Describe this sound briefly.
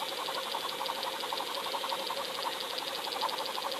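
Underwater sound picked up by a GoFish Cam towed on a fishing line: a steady, fast mechanical ticking with a constant hum, as water rushes past the camera housing while it is pulled along.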